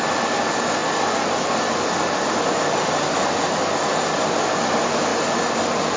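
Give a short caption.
HFT-1300 five-roller solventless silicone coating machine running: a steady, loud mechanical rush from its rollers and drives, with a faint steady whine.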